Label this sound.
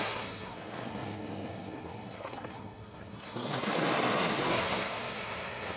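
ocean waves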